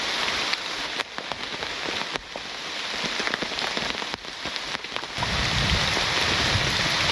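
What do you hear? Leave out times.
Steady rain falling, a dense hiss of many drops hitting.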